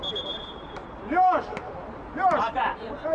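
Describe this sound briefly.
Outdoor amateur football.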